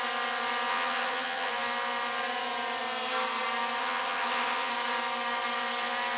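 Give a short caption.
A DJI Phantom quadcopter fitted with T-Motor MN2214 920KV brushless motors flying overhead: a steady buzzing whine of motors and propellers that holds an even pitch.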